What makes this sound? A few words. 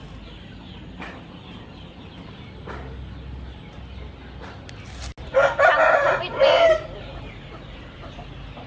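rooster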